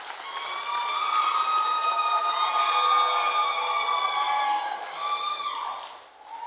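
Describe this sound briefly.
Audience applauding and cheering.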